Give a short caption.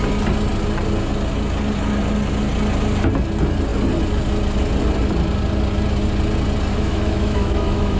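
A small fishing boat's engine running steadily at a constant speed, a continuous hum that holds the same pitch throughout.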